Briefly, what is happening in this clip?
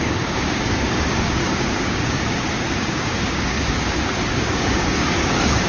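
Heavy rain and strong wind of a thunderstorm.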